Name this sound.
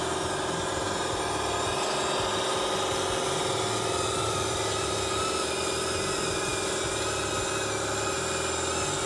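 RC truck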